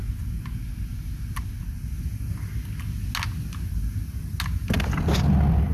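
Small sharp plastic clicks from a pick tool prying at the locking clips of a car steering-column clock spring as a clip is undone: a couple of faint ticks, then sharper clicks in the second half, with handling rustle near the end.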